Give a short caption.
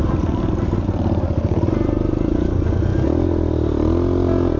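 Motorcycle engine running steadily under load while being ridden, with some clatter.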